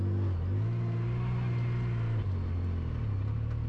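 Side-by-side UTV engine running on a trail, its revs dropping twice as the throttle eases off and picking back up each time.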